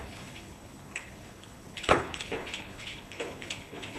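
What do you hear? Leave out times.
Plastic blender jug being handled as pandan juice is poured from it into a bowl: a series of sharp clicks and knocks.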